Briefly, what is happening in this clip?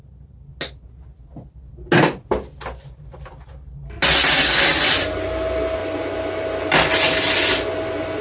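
MIG welder's arc crackling and hissing in three short welds on steel.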